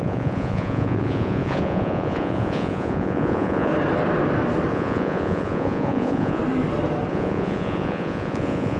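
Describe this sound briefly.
Indistinct murmur of background voices over steady room noise, with no clear words.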